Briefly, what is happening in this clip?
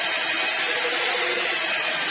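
Rotary hammer, set to drill without hammering, driving a lathe-mounted drilling head.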